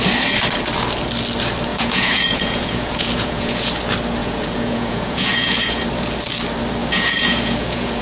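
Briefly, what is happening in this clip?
Chocolate cereal rings rustling and clinking in a run of irregular crackly handfuls as they are grabbed and dropped onto a stainless steel bowl of shaved ice.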